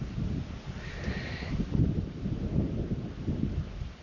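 Wind buffeting the microphone: a low, uneven rumble that rises and falls with the gusts.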